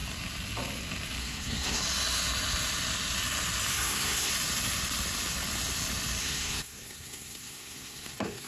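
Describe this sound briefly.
Marinated chicken and mushrooms sizzling on a barbecue grill, the sizzle changing in loudness at several cuts.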